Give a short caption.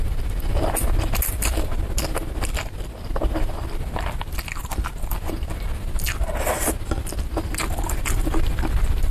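Close-miked eating sounds from a bowl of spicy meatball soup with glass noodles: chewing throughout.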